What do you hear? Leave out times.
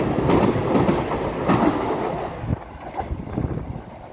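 Vande Bharat Express trainset sounding one long horn note whose pitch drops as it reaches the camera.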